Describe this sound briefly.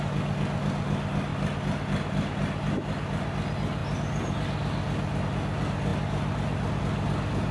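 Narrowboat's diesel engine running steadily at cruising speed, a low even beat.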